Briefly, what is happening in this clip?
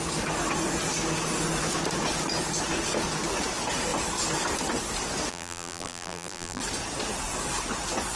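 Philadelphia nearside streetcar 6618 running along the track, heard from aboard: wheels clicking over the rail joints.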